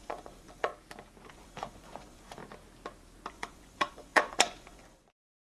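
Irregular hard plastic clicks and knocks of a manikin's leg being worked into its knee joint by hand, with the loudest few knocks near the end. The sound then cuts off suddenly.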